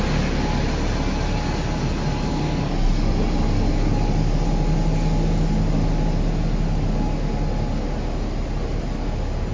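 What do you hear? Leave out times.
Street traffic with a city bus running close by.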